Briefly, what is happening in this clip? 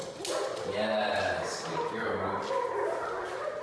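A dog whining and yipping on and off, in a high, wavering voice.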